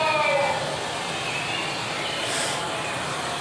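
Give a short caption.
A recorded long, high, held call played back over a lecture-hall sound system.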